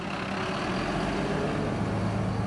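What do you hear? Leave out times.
Mercedes-Benz fire engine's diesel engine running with a steady low hum.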